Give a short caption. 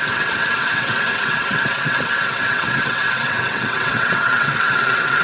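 Wood lathe running while a turning tool cuts and scrapes the spinning wood: a steady high whine over rough, uneven scraping.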